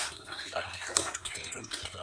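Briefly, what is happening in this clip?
Small sea waves lapping and sloshing against the rocks of a breakwater, coming and going unevenly.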